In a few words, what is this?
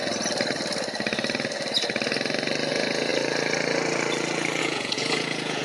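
engine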